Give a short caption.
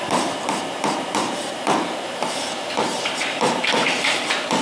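Stylus tapping and scratching on the screen of an interactive display board while writing by hand.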